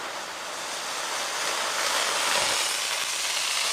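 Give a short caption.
Small homemade rocket motor burning with a steady rushing hiss that slowly grows louder; it starts and cuts off suddenly.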